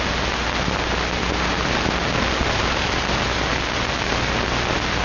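Steady faint hiss of an old 16mm film soundtrack, with a few faint clicks and pops and a low hum.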